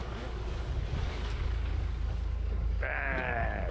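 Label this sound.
rumble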